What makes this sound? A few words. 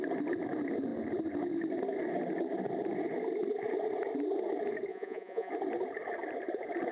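water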